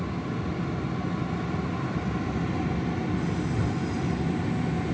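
Steady, loud rumbling noise with a low hum. A faint high hiss joins about three and a half seconds in.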